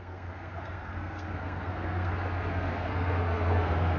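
A steady low rumble with a hiss over it, growing gradually louder across the few seconds, of the kind a running vehicle engine makes.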